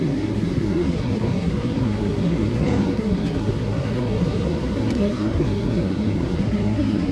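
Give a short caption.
Boeing 767-300ER's jet engines heard from inside the passenger cabin: a steady, even drone with a constant hum, no rise or fall in level.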